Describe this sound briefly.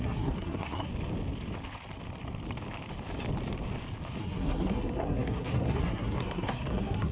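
Mountain bike rattling down a rocky singletrack: tyres crunching over stones and loose gravel, with frequent sharp knocks and clatter from the bike as it hits rocks.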